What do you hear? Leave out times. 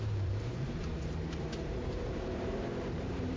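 Mitsubishi Lancer Evolution MR FQ360's turbocharged four-cylinder heard from inside the cabin, running hard at a steady pitch over a constant rush of road noise from the wet track.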